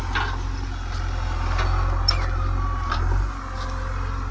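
JCB 3DX backhoe loader's diesel engine running steadily under load while the backhoe arm drags dry brush, with scattered crackles of snapping branches. A short whine drops in pitch and holds briefly about halfway through.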